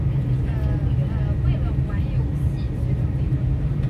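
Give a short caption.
Steady low rumble of a moving vehicle heard from inside, running evenly.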